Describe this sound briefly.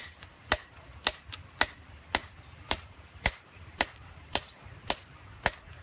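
Hand hammer striking a chisel held against a stone slab.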